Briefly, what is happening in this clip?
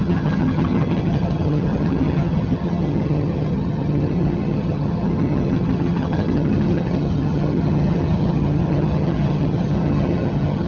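Freight cars of a passing mixed freight train, covered hoppers and tank cars, rolling by at speed: a steady rumble and rattle of steel wheels on the rails, swelling in loudness several times as the cars go past.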